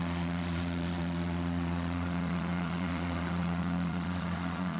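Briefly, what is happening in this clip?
Kubota DC-70 combine harvester's diesel engine running steadily under load as it cuts and threshes rice.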